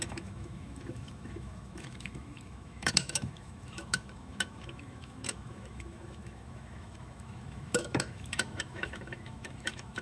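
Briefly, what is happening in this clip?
Scattered sharp metallic clicks and clinks in short clusters, from a hand tool and the new head bolts as the bolts of a Chevy 5.3 LS cylinder head are run down hand-tight.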